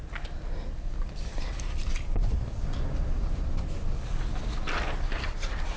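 Scattered single hand claps from a few people in a room, each clapping once, the claps falling irregularly with one clear clap about halfway through and a few more near the end, over a steady low room rumble.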